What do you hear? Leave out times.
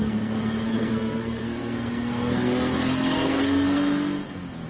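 Race car engine heard from inside the cockpit while lapping.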